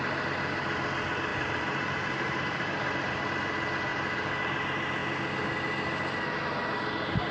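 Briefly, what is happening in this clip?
Utility bucket truck's engine idling steadily, with a thin high tone running over it.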